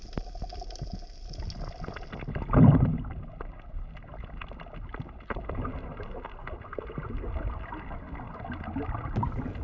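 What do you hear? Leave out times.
Underwater sound heard through the camera's housing: a muffled water wash full of small scattered crackles and clicks.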